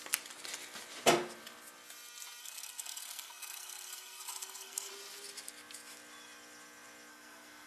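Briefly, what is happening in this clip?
Blue masking tape being handled and pressed down onto a small wooden piece, crinkling lightly.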